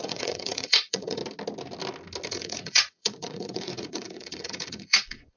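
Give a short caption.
Small magnetic metal balls clicking and rattling against one another as a strand of them is lowered onto a sheet of balls, with several sharp snaps as balls jump into place.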